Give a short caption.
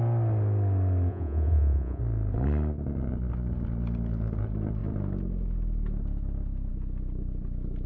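Hyundai i30N's stock exhaust, heard right at the tailpipe. The turbocharged four-cylinder falls in revs as the car slows.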